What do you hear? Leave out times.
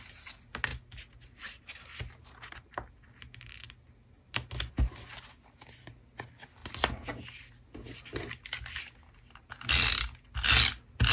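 A hand-held adhesive tape runner rasping across cardstock in short strokes, with paper and card pieces being handled.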